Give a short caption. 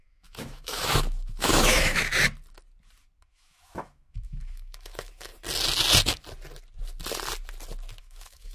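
Velcro hook-and-loop strips being peeled apart by hand.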